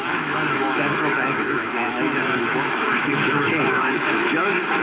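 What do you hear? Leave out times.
Speech from a distant AM station on 570 kHz playing through the C.Crane CC Radio EP Pro's speaker.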